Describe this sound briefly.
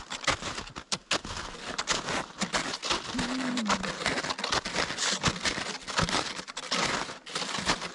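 Snowshoes crunching and crackling through packed snow with each step, an irregular run of crisp crunches that goes on throughout.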